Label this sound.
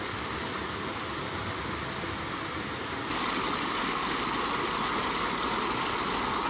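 stream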